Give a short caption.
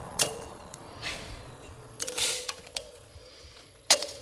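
Irregular light metallic clicks and clinks of a copper cylinder head gasket being worked down over the steel head studs onto the engine block.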